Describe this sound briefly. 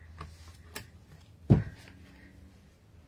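Die-cutting machine cutting plates being handled and set down.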